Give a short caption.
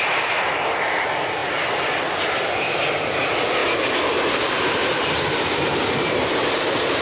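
Boeing 787-9 airliner on final approach with gear down. Its twin turbofan engines grow from a faint distant hum.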